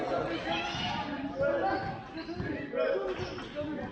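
A basketball bouncing on a sports hall floor during play, repeated knocks that ring in the large hall, mixed with players' and spectators' voices.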